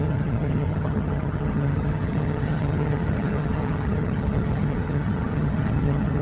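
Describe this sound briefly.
Aerial cable car cabin travelling along its cable: a steady low rumble and wind noise, with a steady hum throughout.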